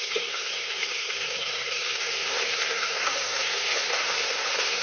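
Ginger-garlic paste sizzling steadily in hot oil with whole spices in an aluminium pressure cooker, stirred with a wooden spatula.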